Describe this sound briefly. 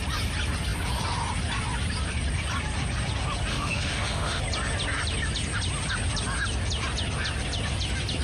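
A crowded colony of cormorants and other waterbirds calling.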